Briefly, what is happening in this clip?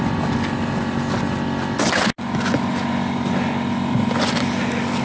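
Pneumatic roofing nail gun firing nails through asphalt shingles in sharp single shots.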